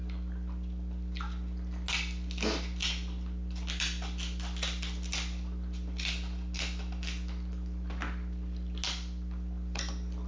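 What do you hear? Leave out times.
King crab leg shell cracking as it is broken apart by hand: a string of sharp, irregular snaps and crackles.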